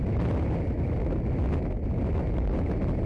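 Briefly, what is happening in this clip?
Steady, loud rumble of a car being driven, engine and road noise heard from inside the cabin through a dashcam's microphone.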